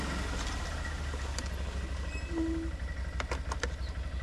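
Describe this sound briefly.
ODES 650 quad's engine running along a dirt track, its pitch going up and down repeatedly with the throttle, with a few light rattles.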